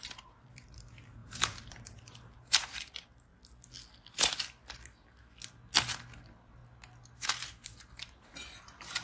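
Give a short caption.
Clay fake cake roll being squeezed and crushed by hand.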